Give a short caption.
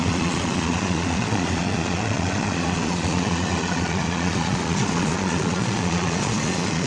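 CSX intermodal freight train's cars rolling past, a steady loud rumble and clatter of wheels over the rails with no let-up.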